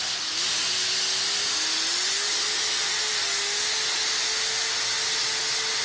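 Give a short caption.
Demolition derby car engines revving hard.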